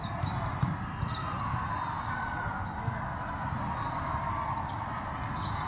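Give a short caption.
Steady din of a large, echoing hall with many volleyball courts in play: balls being struck and bouncing, short sharp knocks and chirps, under a general crowd murmur.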